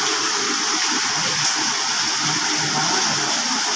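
Heavy rain pouring steadily, an even hiss with no breaks.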